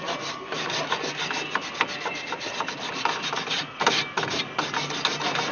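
Fine abrasive paper being rubbed by hand over the contact tips of a tram's underfloor electrical switchgear, in quick repeated scraping strokes, cleaning up the burnt contacts.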